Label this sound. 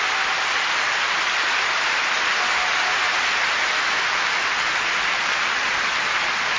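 audience applause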